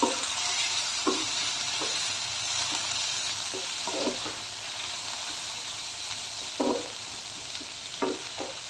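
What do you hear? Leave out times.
Mushrooms and onions frying in a steel kadhai.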